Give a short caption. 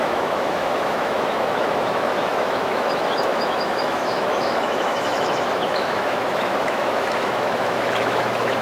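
A wide, swift river flowing, a steady rush of water.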